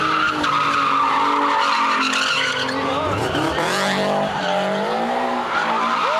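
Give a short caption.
Nissan 370Z's V6 engine held at high revs with the revs swinging up and down, and its rear tyres squealing continuously as the car spins donuts.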